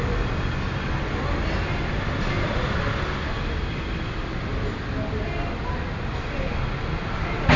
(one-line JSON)
{"title": "Gongyuan Rd., 羅東鎮集祥里 - walking on the Road", "date": "2014-07-27 10:53:00", "description": "walking on the Road, Traffic Sound\nSony PCM D50+ Soundman OKM II", "latitude": "24.68", "longitude": "121.77", "altitude": "15", "timezone": "Asia/Taipei"}